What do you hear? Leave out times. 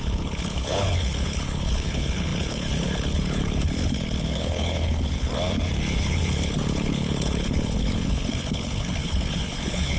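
Dirt bike engine running on single-track trail, its revs rising and falling with the throttle, played back at double speed.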